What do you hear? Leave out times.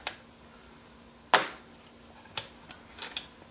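Parts of a wooden bar clamp being handled and fitted together: irregular light knocks and clicks of plywood pieces and a threaded steel rod.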